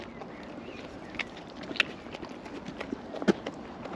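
A few short, sharp clicks and light scuffs, about four over the span, over a faint outdoor background.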